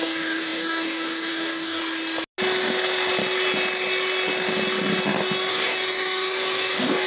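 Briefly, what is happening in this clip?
A few faint clicks and taps.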